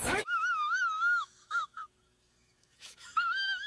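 A high-pitched voice holding a long, wavering wail, then two short blips, a pause, and a second held wail near the end.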